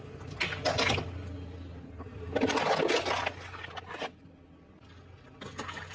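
Car tyre rolling over objects laid on asphalt and crushing them, in three separate bursts of crunching and crackling over a low rumble.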